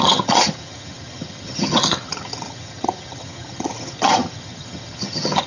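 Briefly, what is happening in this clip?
French bulldog vocalizing to be let up onto a lap.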